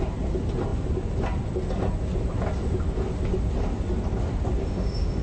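Long metro-station escalator running: a steady mechanical rumble with scattered light clicks from the moving steps.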